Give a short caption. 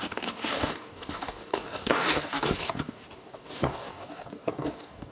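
A cardboard product box being opened by hand and its inner packing slid out: irregular scraping and rustling of cardboard, with a few sharp knocks and clicks.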